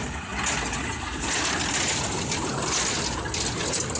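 A children's mini ride train running on its track: a steady rattle and rumble with repeated sharp clicks, swelling a little louder in the middle.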